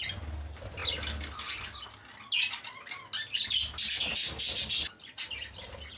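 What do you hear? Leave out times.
Budgerigars chattering in rapid, shrill squawks and chirps.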